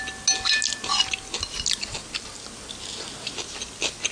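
A metal fork clinks and scrapes on a porcelain plate in the first second, and the plate rings with a clear steady tone. After that comes quiet chewing of a mouthful of quinoa salad, with small wet mouth clicks.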